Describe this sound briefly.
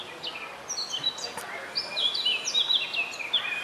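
Songbirds singing among trees.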